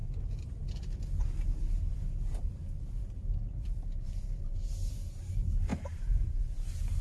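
Low, steady rumble of a car driving slowly, heard from inside the cabin.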